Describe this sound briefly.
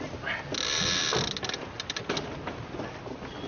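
Sailboat winch ratcheting as a line is ground in: three spells of rapid pawl clicking.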